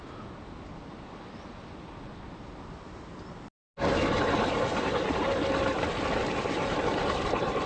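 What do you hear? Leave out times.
Steam hissing and rushing steadily out of sulfur-crusted volcanic fumaroles.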